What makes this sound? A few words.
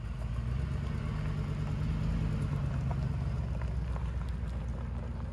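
pickup truck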